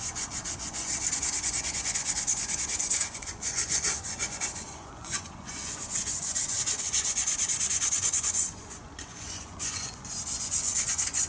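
Green scotch pad abrasive rubbed quickly back and forth over a new steel car body panel, roughening its coating to give the primer a key. Scratchy, hissing strokes come in runs broken by short pauses, the longest about eight and a half seconds in.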